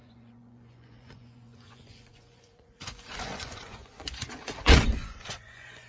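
Rustling and a few clicks as someone climbs in, then a single heavy thunk about four and a half seconds in: the door of a BMW 1 Series coupe being shut.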